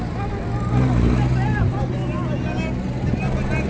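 A vehicle engine running steadily as a low hum, with several people's voices talking and calling in the background.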